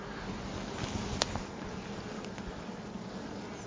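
Honey bees buzzing in a steady hum around an opened hive, from a disturbed, defensive colony. Low wind rumble on the microphone underneath, and one sharp click about a second in.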